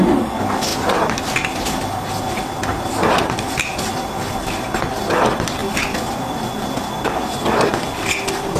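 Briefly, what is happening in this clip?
Irregular short knocks and scrapes of a flat plastic scraper worked across a tabletop, over a steady hum.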